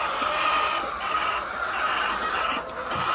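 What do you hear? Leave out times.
Steady din of a large flock of chickens clucking and chattering together.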